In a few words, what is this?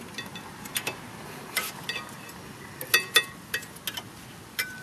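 brake pad hardware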